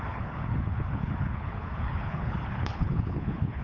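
A single sharp crack about three seconds in, a cricket bat striking the ball, over a steady low rumble of wind on the microphone.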